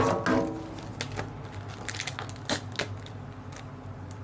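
Packaging being torn open and handled: two loud sharp crackles near the start, then scattered lighter crinkles and clicks as the contents are pulled out.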